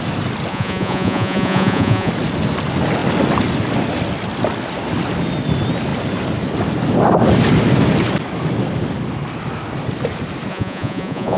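Wind blowing on the microphone over choppy sea water, with a stronger gust about seven seconds in.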